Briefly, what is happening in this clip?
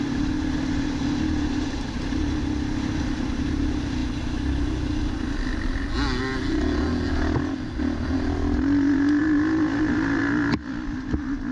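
MX1-class motocross bike engine heard from on board, revving up and down as it is ridden hard round a dirt track.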